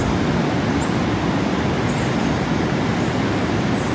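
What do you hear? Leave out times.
Coastal jungle ambience: a steady low rush under many short, high chirps from small animals.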